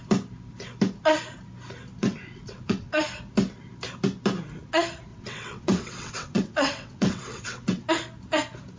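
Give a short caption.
Solo vocal beatboxing by a man.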